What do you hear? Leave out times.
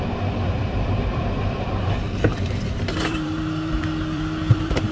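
Hot air rework station blowing steadily on a phone's MTK CPU at 300–330 °C to reflow its solder, a steady rush of air with a low hum.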